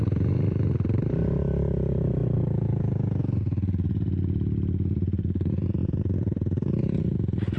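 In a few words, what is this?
ATV engine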